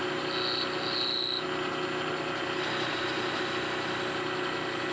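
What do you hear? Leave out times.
Milling machine running with an end mill cutting a metal block: a steady machine hum with a high-pitched cutter squeal.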